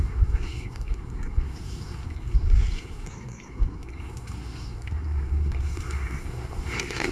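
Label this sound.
duck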